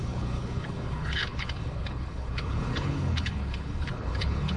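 A dozen or so light, irregular clicks as the oil filler cap with dipstick is handled and screwed back into a Yamaha Mio i125 scooter's crankcase, over a steady low rumble.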